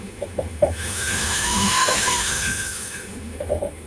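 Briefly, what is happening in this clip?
Rotary tool with a small polishing bit, run in three bursts while polishing the inside of a small metal fitting.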